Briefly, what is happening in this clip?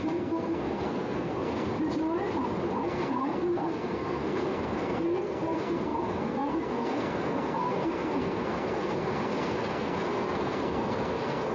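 JR East 701-series electric train running along the track, heard from inside the car: a steady rumble of wheels on rails with clickety-clack from the rail joints.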